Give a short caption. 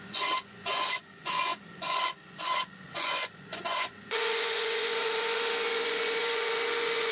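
An electric drill boring into a thin wooden board, run in a series of short bursts.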